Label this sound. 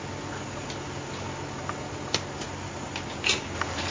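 handling noise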